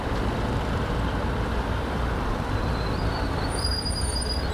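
Kawasaki ZX-10R's inline-four engine running steadily at low speed in slow city traffic, mixed with road and traffic noise.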